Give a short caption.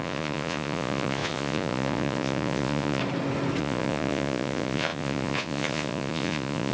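Tractor engine and a rear-mounted twin-head flail mower running steadily, the spinning flail heads cutting grass and brushwood.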